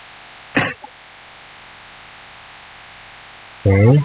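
A single short cough from a man, about a second in, over a faint steady hiss of room noise.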